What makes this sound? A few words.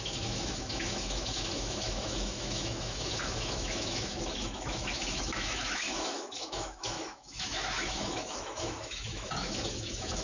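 kitchen faucet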